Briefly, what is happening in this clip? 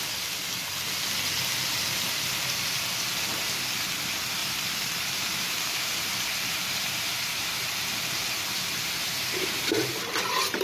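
Chopped leafy greens sizzling in a pan, with a spatula knocking and scraping against the pan now and then.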